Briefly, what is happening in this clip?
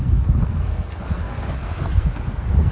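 Wind buffeting a phone's microphone, an uneven low rumble.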